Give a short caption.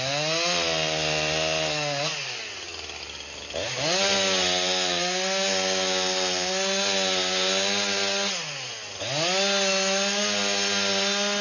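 Husqvarna 346 XP two-stroke chainsaw, freshly rebuilt with a new piston and ring after a scored cylinder, being started. It gives two short bursts.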